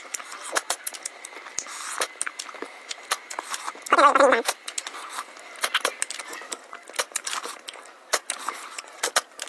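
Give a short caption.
Close-miked eating sounds: many sharp wet clicks and smacks of the mouth chewing and sucking at snails and rice.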